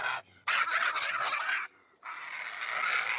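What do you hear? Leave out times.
Fight between a pit bull and a badger.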